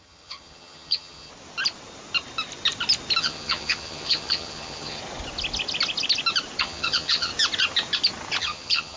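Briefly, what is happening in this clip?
A colony of sociable weavers chattering.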